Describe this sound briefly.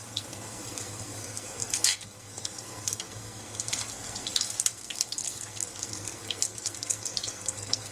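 Tempura eggplant and batter deep-frying in a pot of hot oil: a steady sizzle dotted with many small crackles.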